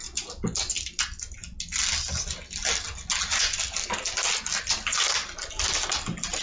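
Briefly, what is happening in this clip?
Crinkling and crackling of a Panini Prestige football card pack's wrapper being torn open, with the cards inside handled, in an irregular stream of crisp rustles and a few sharper snaps.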